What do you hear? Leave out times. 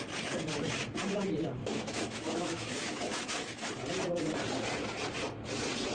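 A trowel scraping and spreading cement mortar over the back of a large ceramic tile, in many short, irregular strokes.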